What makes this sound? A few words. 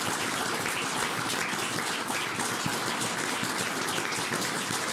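applause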